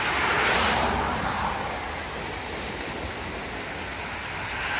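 Ocean surf breaking on a sandy beach: the wash of one wave swells about a second in and fades, and the next begins to build near the end.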